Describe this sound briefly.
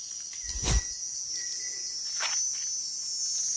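A steady, high-pitched drone of insects runs throughout.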